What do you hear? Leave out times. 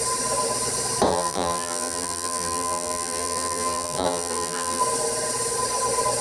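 Stand mixer running steadily with a motor whine, its beater working thick cake batter as flour is added. Three sharp knocks of the measuring cup and bowls being handled.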